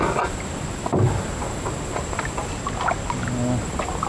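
Kayak paddles dipping and pulling through calm water: a couple of sharp splashes in the first second and a half, then quieter drips and small water sounds.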